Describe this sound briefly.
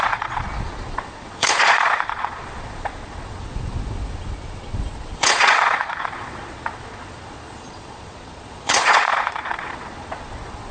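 Ruger 10/22 semi-automatic .22 rifle firing four single shots at uneven intervals, each a sharp crack with a short echo trailing off.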